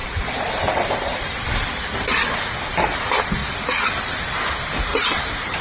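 Food frying on a sac griddle with a steady high hiss, and about five sharp scrapes of a utensil stirring it from about two seconds in.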